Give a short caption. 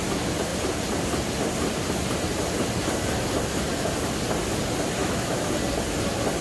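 KBA Rapida 74 sheetfed offset printing press running, a steady, even mechanical noise that does not let up, with printed sheets feeding out into the delivery.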